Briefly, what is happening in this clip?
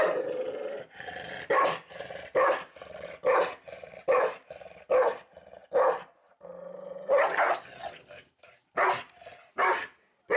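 Golden retriever growling and giving short barks over its food bowl while eating, angry and aggressive.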